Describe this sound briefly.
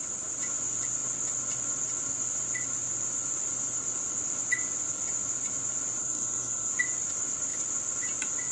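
Opened Philips SL Prismatic lamp being powered up.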